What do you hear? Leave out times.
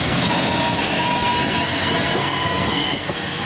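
V8 engines swapped into old Ford tractors, running through open exhaust.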